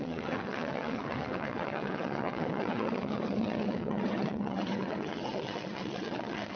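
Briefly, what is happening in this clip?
Sport motorcycle underway at speed.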